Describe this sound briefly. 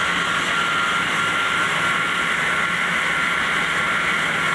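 Diamond wire saw running in a stone quarry: a steady, loud hiss with a thin, high, even whine.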